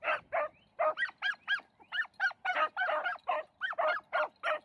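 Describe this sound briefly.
Beagles giving chop mouth on a rabbit track.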